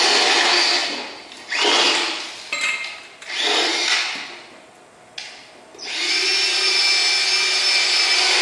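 Harsh machine-like buzzing played through the battered loudspeakers of a sound sculpture, with a steady hum and a high whine. It drops out about one and a half seconds in, comes back as a few short bursts, goes nearly quiet, then returns as a steady drone for the last few seconds.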